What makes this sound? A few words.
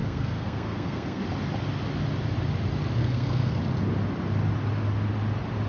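jet airliner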